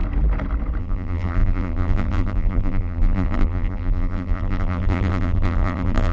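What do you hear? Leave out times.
Radio-controlled car heard through its onboard FPV camera.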